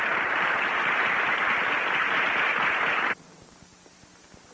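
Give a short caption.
Radio static: a loud burst of crackling hiss, thin and band-limited like a radio channel, from archival Apollo mission audio.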